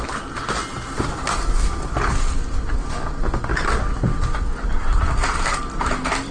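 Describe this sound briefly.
A cardboard hobby box being opened and its foil card packs pulled out and stacked: crinkling foil wrappers with irregular clicks, scrapes and taps of cardboard and packs.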